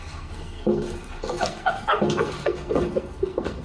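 A dog yapping in a quick series of about a dozen short, high calls that sweep in pitch.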